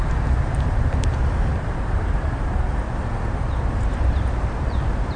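Creek ambience: a steady low rush of outdoor noise, with a few faint high chirps in the second half.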